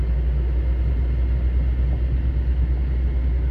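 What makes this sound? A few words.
diesel engine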